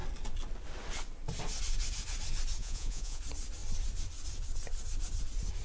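A hand wiping dust off the glass top of a Galaga cocktail-table arcade machine: a couple of single scrapes, then from about one and a half seconds in, fast, even back-and-forth rubbing strokes, about five a second.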